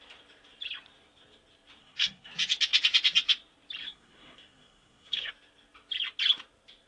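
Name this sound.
goose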